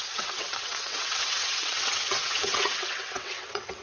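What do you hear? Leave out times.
Pieces of lamb on the bone sizzling in hot fat in a pot, turned with a metal slotted spoon, with a few sharp knocks of the spoon against the pot.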